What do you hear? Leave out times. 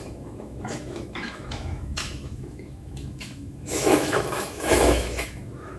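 Close-up eating sounds: chewing and slurping rice vermicelli noodle soup, with irregular clicks of wooden chopsticks against a glass bowl.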